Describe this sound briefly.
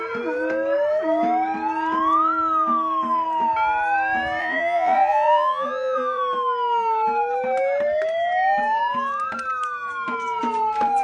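Wailing siren.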